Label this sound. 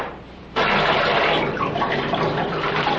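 shower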